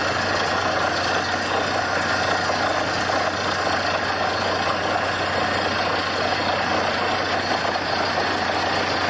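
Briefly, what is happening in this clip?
Borewell drilling rig at work, drilling into the ground.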